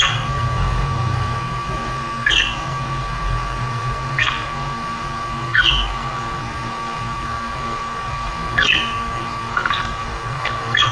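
Budgerigar giving short, sharp chirps every second or two, about seven in all, the loudest about eight and a half seconds in. A faint steady whine runs underneath.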